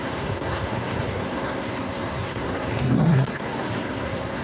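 Pork chops frying in oil in a skillet: a steady sizzle with scattered small pops. About three seconds in there is one brief, louder sound.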